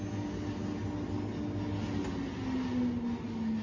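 Double-head CNC wood router running, a steady mechanical hum under a tone that slides lower in pitch over the second half.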